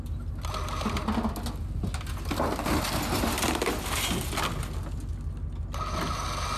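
A rusted 1979 Ford truck cab is winched off its frame: the winch whines as it pulls, then about two and a half seconds in the steel cab scrapes, crunches and clatters as it falls to the ground for about two seconds. The winch whine returns near the end, over a steady low hum.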